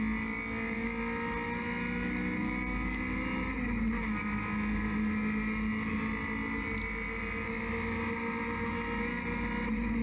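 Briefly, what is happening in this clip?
Citroën Saxo race car's engine heard from inside the cabin at racing speed, loud and held high. Its pitch drops and climbs back a few times as the car slows and accelerates again.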